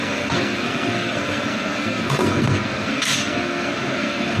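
A wooden spoon and a glass pot lid knocking and clinking against a cooking pot: a single click, a quick cluster of knocks and a brighter clatter, over a steady fan hum.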